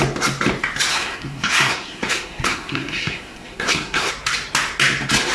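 Plastic spatula scraping cooked quinoa out of a plastic microwave rice-cooker bowl into a plastic mixing bowl: a run of short, uneven scrapes and taps.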